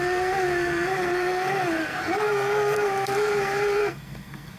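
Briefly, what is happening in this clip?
Small electric motor in a Polaroid camera converted for Instax Wide film, driven from an Arduino, running with a steady whine that wobbles slightly in pitch.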